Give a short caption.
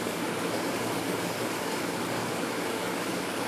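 Steady rushing background noise with a faint low hum underneath, even in level throughout.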